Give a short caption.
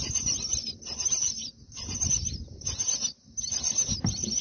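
Common myna nestlings begging for food.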